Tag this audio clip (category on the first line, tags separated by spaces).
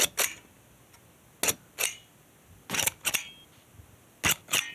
Sound effects > Objects / House appliances
click mechanism press release stamp